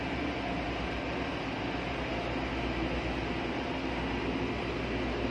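Steady, loud machinery din of a ship's engine room: a constant roar with a low hum underneath, unchanging throughout.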